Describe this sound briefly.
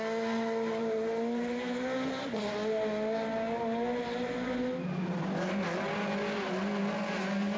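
Peugeot 208 rally car engine revving hard through a series of passes, its pitch repeatedly climbing under acceleration and dropping at each lift and gear change.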